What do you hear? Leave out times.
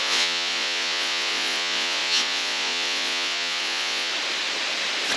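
Steady hiss of rain falling on a creek, mixed with the water's flow, with a few sharp ticks and taps scattered through.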